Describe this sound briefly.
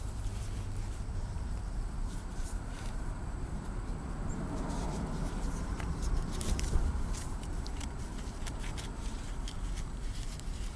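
Nylon webbing rustling and sliding through the fingers as a clove hitch is tied onto a steel ring, with scattered light clicks and a few louder taps.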